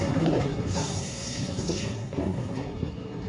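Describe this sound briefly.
Korail Class 311000 electric multiple unit running over the tracks, heard from inside the carriage: a steady rumble of wheels on rail with clickety-clack over joints and points.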